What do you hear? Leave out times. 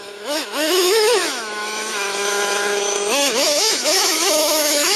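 Traxxas T-Maxx nitro RC truck's modified 3.3 two-stroke glow engine with a drilled-out resonator pipe, revving hard and easing off again and again, its pitch rising and falling with the throttle.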